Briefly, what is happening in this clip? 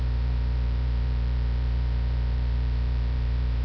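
Steady low electrical hum with evenly spaced overtones that holds unchanged throughout: mains hum picked up in the recording.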